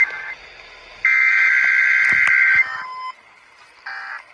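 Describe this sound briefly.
Emergency Alert System SAME header data bursts played over an AM radio.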